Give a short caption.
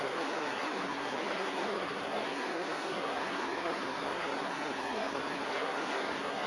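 Steady crowd chatter in a large room: many people talking at once, blending into a continuous wash with no words clear.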